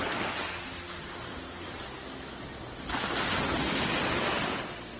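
Small waves breaking and washing up on a sandy shore. A bigger wash of surf comes in about three seconds in, the loudest part, and falls away near the end.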